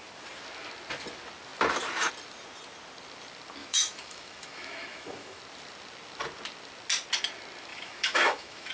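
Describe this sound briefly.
Steel plane iron and chipbreaker clinking and scraping against each other as they are handled and fitted together: several sharp metal clicks at uneven intervals, with softer handling noise between.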